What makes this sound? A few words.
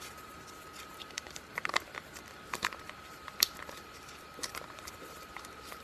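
sachet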